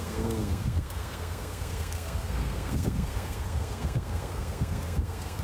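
Wind buffeting a phone microphone outdoors, a steady low rumble, with a brief hum from a man's voice a little under half a second in.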